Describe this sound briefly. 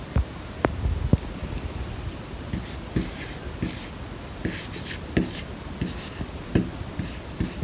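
Red Expo dry-erase marker writing on a whiteboard: faint, short scratchy strokes of the felt tip, one after another.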